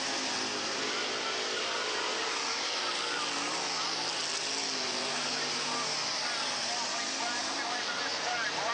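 A field of dirt-track Pro Stock race cars with V8 engines running hard as they race around the dirt oval. The engine pitch rises and falls as the cars pass and lift for the turns.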